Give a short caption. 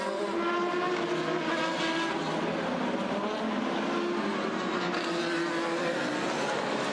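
IndyCar race cars' twin-turbocharged V6 engines running around a street circuit, several at once, their pitch rising and falling as they accelerate and change gear.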